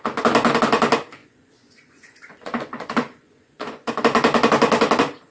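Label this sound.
utensil in bowl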